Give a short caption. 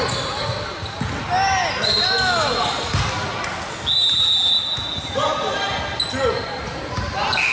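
Basketball game in a large gym: balls bouncing on the hardwood court, sneakers squeaking, and spectators' voices echoing, with a few short, high squeals.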